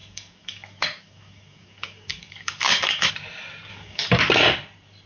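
Plastic screw cap and seal of a small soy sauce bottle being twisted and cracked open: a few sharp clicks, then three short crackling bursts.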